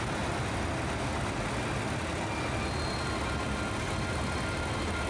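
Steady low rumble of station background noise, with a faint high steady tone coming in about three seconds in.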